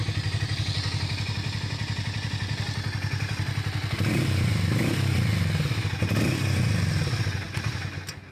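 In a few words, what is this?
motorcycle engine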